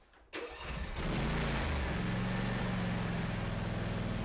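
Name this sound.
lawn tractor engine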